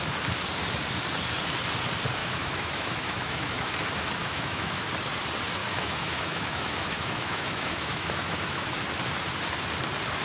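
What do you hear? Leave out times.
Steady rain falling in an even hiss, mixed with scattered sharp crackles and pops from a fireplace fire.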